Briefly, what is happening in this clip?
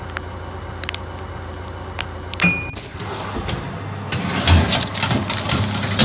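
Oven running with a steady low hum and a few sharp metallic clicks.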